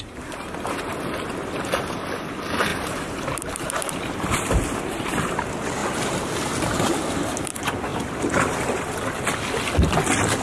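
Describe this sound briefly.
Rushing wind and water noise around a boat at night, building gradually.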